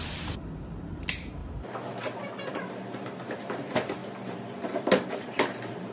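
Cardboard shipping boxes being handled and the top one opened: rustling and scraping of cardboard and packing tape with scattered sharp knocks and clicks, the loudest about four and a half seconds in.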